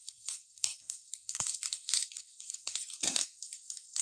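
Panch phoron (Bengali five-spice seeds) crackling in hot mustard oil in a kadai: a dense run of irregular small pops, with a few sharper cracks among them.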